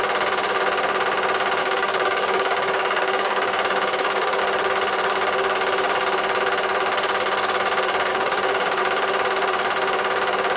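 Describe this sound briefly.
Cine film projector running steadily: a constant mechanical whirr and clatter from its motor and film transport.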